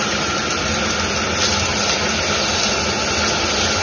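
Kitchen mixer tap running full open, a steady stream of water splashing into the sink. The hot tap is open to draw hot water from the combi boiler.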